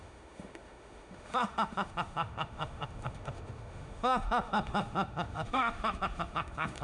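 A man laughing heartily in three bouts of quick, pulsed ha-ha-ha, each lasting one to two seconds.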